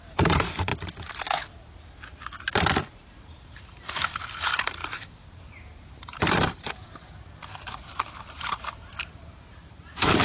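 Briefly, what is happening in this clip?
Small die-cast metal toy vehicles being dropped one by one into a plastic tub.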